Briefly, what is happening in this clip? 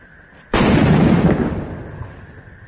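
Two atom bomb firecrackers exploding one after the other.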